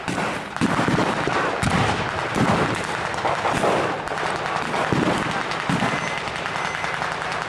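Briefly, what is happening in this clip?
Blank gunfire from re-enactors' WWII-era weapons: many sharp shots overlapping, some in quick runs like a machine gun.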